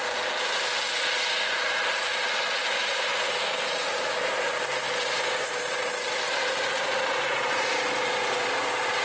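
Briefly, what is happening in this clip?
Airbus H135 (EC135) twin-turbine helicopter with a fenestron tail rotor, running at flight power as it lifts off and climbs.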